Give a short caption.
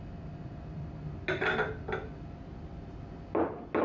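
Glassware handled on a kitchen counter.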